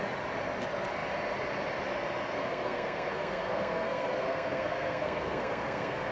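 Radio-controlled model trucks running, a steady hum with a few constant tones over it.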